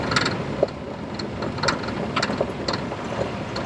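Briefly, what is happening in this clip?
Vehicle tyres rolling over a gravel road: a steady crunching rumble with frequent small clicks and pops of stones.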